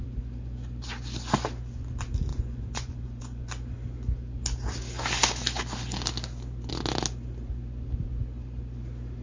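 Paper pages of a comic digest rustling and crinkling as a page is handled and turned, in a run of short irregular swishes, thickest about four and a half to five and a half seconds in and again just after seven.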